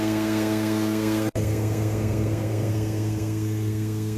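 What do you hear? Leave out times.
Steady, loud mechanical drone of hot air balloon launch equipment: a constant engine-like hum of several held pitches under a hiss.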